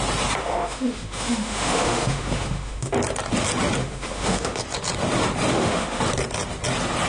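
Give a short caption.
Kitchen knife cutting vegetables on a wooden cutting board, with a run of irregular slicing and scraping strokes.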